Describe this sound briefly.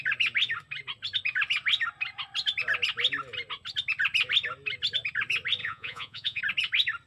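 Caged bulbul, the bird Thai keepers call nok dok taeng, singing hard with quick chirping phrases delivered back to back, each a burst of rapid notes with only brief pauses between.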